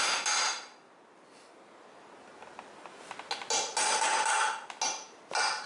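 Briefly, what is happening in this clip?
Ball-peen hammer striking a steel pin punch to drive the old front crankshaft seal out of a 4.0 straight-six's timing cover: runs of quick, sharp metallic taps, about seven of them, with short pauses between.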